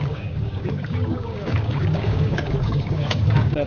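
Low, steady rumble of a boat idling at sea, with wind and water noise and faint distant voices.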